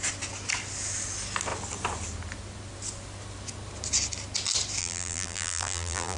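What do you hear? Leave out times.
Thin glossy pages of a comic book being handled and turned by hand: irregular papery rustles and sliding, with sharp crisp flicks as pages are flipped.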